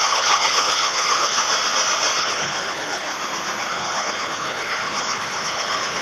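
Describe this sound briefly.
Model steam locomotive and its cars running on a layout track: a steady hissing sound with a fast rhythm.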